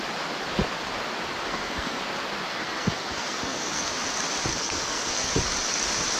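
Heavy rain falling steadily on rainforest foliage, an even hiss, with a few scattered soft knocks. A higher, thin steady hiss joins about three seconds in.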